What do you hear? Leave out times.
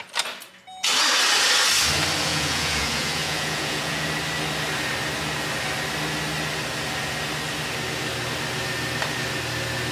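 A few clicks and knocks.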